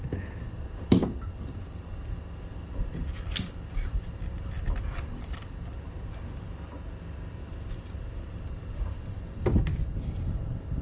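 Scuba gear being handled as it is assembled: a regulator and BCD are fitted to a scuba tank, giving a few sharp clunks and knocks, the loudest about half a second in and near the end, over a steady low rumble.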